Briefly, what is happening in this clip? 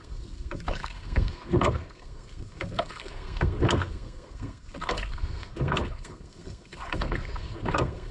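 Small wooden boat being rowed or poled.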